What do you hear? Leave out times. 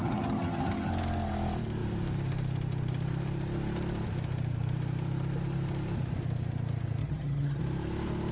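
UTV engine running as the vehicle drives along a dirt trail, its note changing pitch several times as the throttle opens and closes.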